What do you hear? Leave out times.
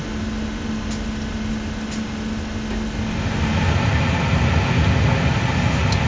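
Igniter plug of a Pratt & Whitney PW1100G engine sparking during an ignition test.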